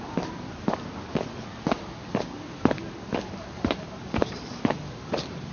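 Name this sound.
footsteps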